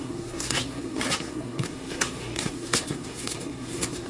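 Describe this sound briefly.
Panini Hoops basketball cards being flipped through by hand.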